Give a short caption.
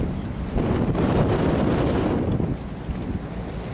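Wind buffeting the microphone in gusts, a loud rumbling rush that swells and dies away irregularly.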